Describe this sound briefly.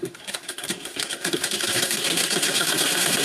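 Black domestic sewing machine running a seam through cotton fabric.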